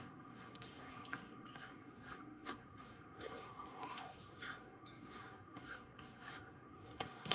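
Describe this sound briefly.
Shredded carrots frying in oil in a frying pan.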